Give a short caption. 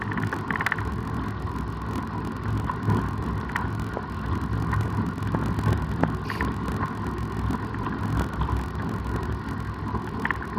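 Steady wind and road noise from riding a road bicycle.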